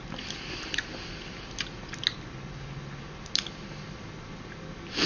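Mouth sounds of someone tasting a sip of energy drink: a scattering of faint lip smacks and tongue clicks, then a short, louder breath near the end.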